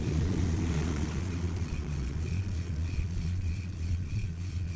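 Wind buffeting the microphone in a loud low rumble, over small waves washing across a rocky reef, with a faint high ticking about three times a second.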